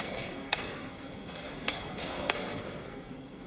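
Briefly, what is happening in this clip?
Wooden chess pieces being set down on the board and chess clock buttons being pressed in quick turns during a blitz game: about nine sharp knocks and clicks at uneven intervals, some with a short ring.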